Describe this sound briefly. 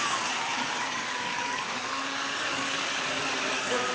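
A steady rushing, whirring machine noise with a faint whine that slowly wavers up and down in pitch, like a small motor.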